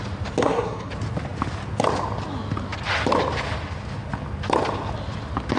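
Tennis rally on a clay court: tennis balls struck by rackets, about five sharp hits spaced a little over a second apart.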